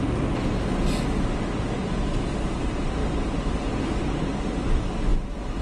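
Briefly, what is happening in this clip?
Strong blizzard wind blowing steadily.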